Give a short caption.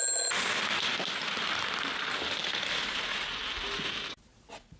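Mechanical bell alarm clock ringing.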